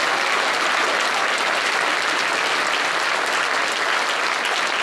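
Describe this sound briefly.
Audience applauding.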